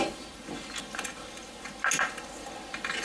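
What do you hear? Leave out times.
Scattered light clicks and clinks of plastic connectors and ignition leads being handled as a VW VR6's ignition coil pack is unplugged and worked free by hand.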